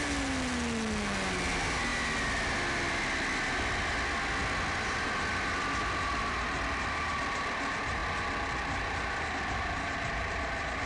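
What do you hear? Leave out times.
Onboard sound of a 500-size RC UH-60 Black Hawk scale helicopter: a steady, high mechanical whine from its motor and gears over a low rumble.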